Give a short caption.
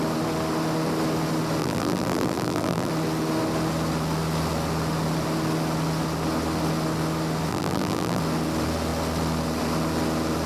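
Light aircraft's piston engine and propeller running steadily at high power in the climb after a touch-and-go, heard from inside the cockpit as a loud, even drone of several held tones.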